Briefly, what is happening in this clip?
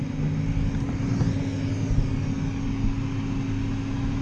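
WYZE robot vacuum running, heard up close from on top of its lidar unit.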